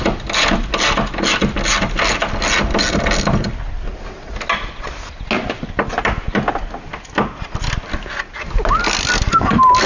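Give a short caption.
Hand ratchet spanner clicking in quick, even strokes as the van door's hinge bolts are undone.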